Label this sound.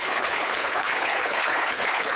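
applause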